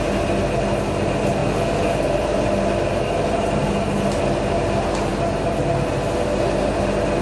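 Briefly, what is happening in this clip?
J H Day double ribbon mixer running, its 10 hp motor drive turning the stainless steel ribbon shaft. A loud, steady mechanical hum with several steady tones, holding one speed throughout.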